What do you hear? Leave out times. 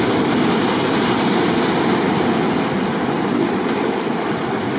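Sea waves washing and breaking over a rocky shoreline.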